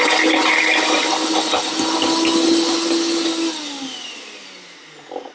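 Jug blender running on a raw hummus mixture, a steady motor hum with scattered knocks. About three and a half seconds in it is switched off, and its motor whine falls in pitch as it winds down to a stop.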